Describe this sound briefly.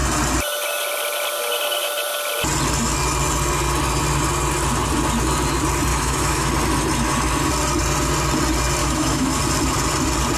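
Creality Ender 3 3D printer running a print: steady whine from its cooling fans with the whir and buzz of the stepper motors moving the print head.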